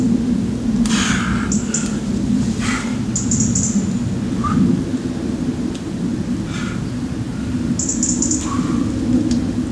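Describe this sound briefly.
Birds chirping in woodland, short quick bursts of high chirps coming several times, over a steady low background rumble.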